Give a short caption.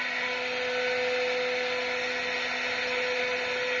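Multi-head 4-axis CNC wood router running, its spindles giving a steady whine while the bits carve rotating wooden blanks, over the noise of the cutting.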